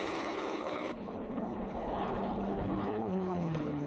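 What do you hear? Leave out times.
Racing superbikes at high revs on a closed public road.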